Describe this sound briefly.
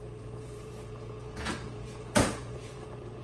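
Steady low hum.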